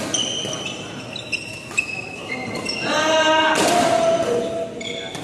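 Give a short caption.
Badminton rallies: racket strings hitting a shuttlecock in sharp cracks, echoing in a large hall, with players' voices and calls between the rallies.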